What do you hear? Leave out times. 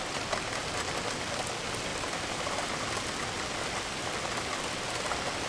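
Added recording of steady rain falling, a continuous even patter.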